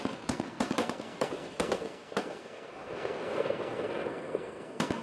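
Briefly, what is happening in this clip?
Dominator Silky Sweet 25-shot fireworks cake firing: a rapid, irregular string of sharp bangs from shots launching and breaking overhead, over a hiss that swells and fades between volleys.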